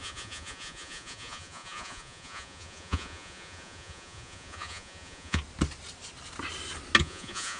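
Cotton bud rubbing and scratching over the painted plastic of a scale model aircraft, wiping off excess dark weathering wash, with a few light knocks of the plastic kit being handled, the sharpest near the end.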